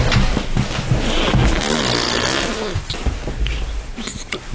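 A man's breathy, wordless vocal sounds close to the microphone, with a few sharp clicks.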